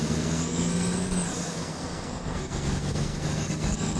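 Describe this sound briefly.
Kenworth W900 truck's diesel engine pulling, heard from inside the cab.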